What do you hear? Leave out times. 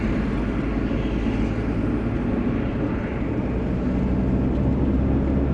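Steady engine and road noise of a moving vehicle, heard on board.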